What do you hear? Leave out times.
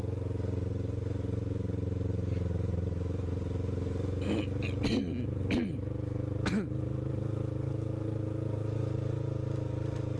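Sport motorcycle engine running at a steady low cruising speed.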